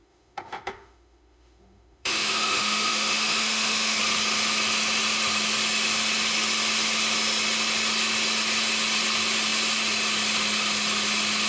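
Countertop blender motor running at a steady speed for about ten seconds, grinding onion, garlic, ginger and spices into a paste; it starts about two seconds in and cuts off abruptly near the end. A couple of small knocks come before it starts.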